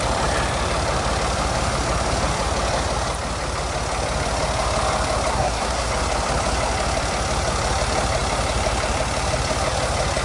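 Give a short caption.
Farm tractor engine running steadily, with a fast, even low pulsing, as the tractor drives carrying a load on its front-end loader.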